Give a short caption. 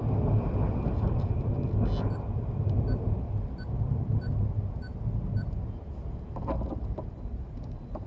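Keys of an HP 19BII calculator pressed one after another during its keyboard test.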